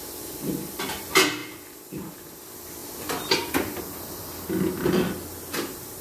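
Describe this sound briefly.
Scattered knocks and clanks of a car wheel and tyre being handled on a wheel balancer.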